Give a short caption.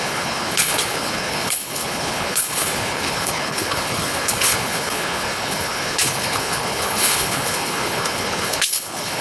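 Tramontina machete chopping into a tree branch.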